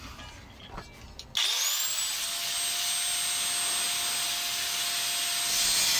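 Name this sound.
angle grinder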